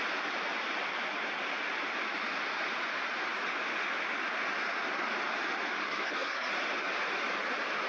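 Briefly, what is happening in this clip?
Ocean surf breaking and washing up a sandy beach.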